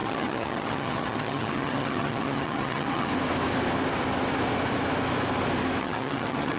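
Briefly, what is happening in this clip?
XCMG XLZ230K cold recycler at work, its engine and milling rotor making a steady, unbroken drone with a low hum held under it as it chews up and recycles the road surface.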